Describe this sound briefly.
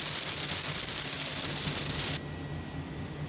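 Car cabin noise while driving.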